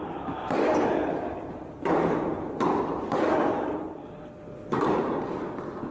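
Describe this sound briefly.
Tennis rally.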